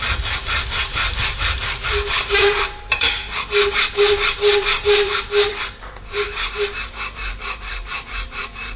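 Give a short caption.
A flat scraper blade is worked back and forth across a metal mounting plate, scraping yellow paint off the bare face in repeated rasping strokes.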